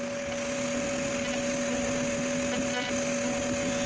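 A 2.2 kW PwnCNC router spindle runs at a steady whine while a 90-degree V-bit carves into a wooden board, with a few faint ticks from the cut.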